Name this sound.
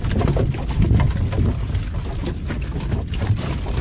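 water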